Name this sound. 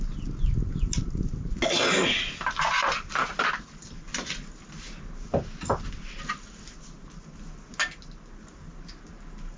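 wok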